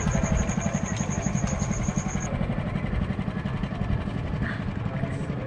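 A small engine running steadily with a low, even chugging.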